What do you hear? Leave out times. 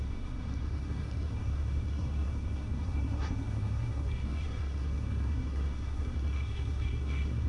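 Bus engine running with a steady low drone, heard from the driver's cabin.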